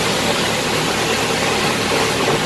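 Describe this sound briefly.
JCB backhoe loader's diesel engine running steadily, heard from inside the cab while the backhoe arm and bucket are worked, with a few short knocks along the way.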